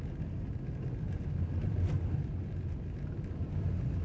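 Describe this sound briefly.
A car driving along an unpaved dirt road, heard from inside the cabin. The engine and tyres make a steady low rumble on the loose surface, with scattered small ticks.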